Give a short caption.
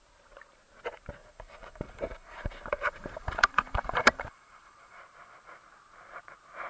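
Water noise picked up by an underwater camera: scattered clicks and knocks.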